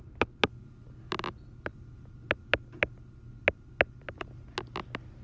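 Stylus tapping on an iPad screen while dotting in small marks: short, sharp taps at an uneven pace, a few a second, over a steady low electrical hum.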